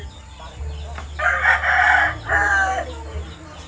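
A rooster crowing once, starting about one and a half seconds in and lasting about a second and a half, with a brief break before its drawn-out end.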